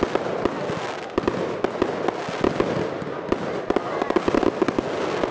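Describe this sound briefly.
Aerial fireworks firing in quick succession.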